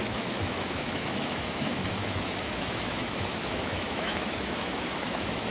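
Heavy, steady rain falling on wet pavement and market awnings, with runoff streaming off the roof edges.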